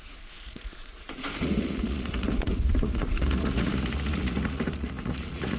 Stasi Archive, Halle-Neustadt
Stasi, archive, Halle-Neustadt, DDR, files, Background Listening Post
Halle, Germany, September 2010